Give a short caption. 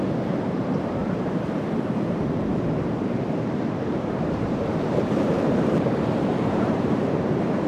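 Rough surf in a steady rush of breaking waves, with wind buffeting the microphone.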